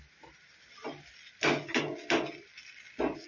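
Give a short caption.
Flat metal spatula knocking and pressing on a flatbread cooking on a griddle (tawa).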